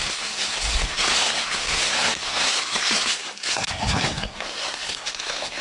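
Footsteps of a hiker pushing through dry forest litter and brush, with constant crackling and rustling and two heavier thudding steps, about a second in and about four seconds in.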